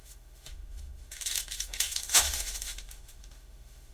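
Hands working through a stack of 2020 Topps Formula 1 Chrome trading cards: the stiff cards rub and slide against each other in a rustling, crinkling sound, with a sharp click about two and a half seconds in.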